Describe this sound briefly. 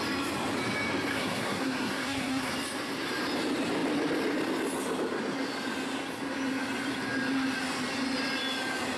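Double-stack intermodal freight train rolling past close by: a steady noise of steel wheels on rail, with high flange squeals coming and going throughout and a few sharp clicks from the wheels and cars.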